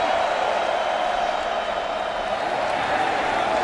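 Large stadium crowd making steady, even noise from the stands during a football play.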